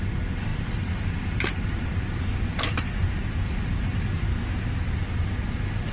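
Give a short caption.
Steady low background rumble, with a few light clicks and taps of plastic parts and wiring being handled at a car's steering column.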